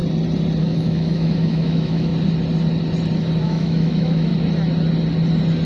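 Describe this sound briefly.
Airliner cabin noise while taxiing.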